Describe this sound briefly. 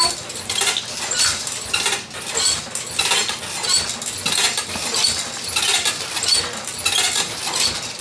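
Baby bouncing in a Fisher-Price Jumperoo: the frame's springs and hanging toys clink and rattle in a steady rhythm with each bounce.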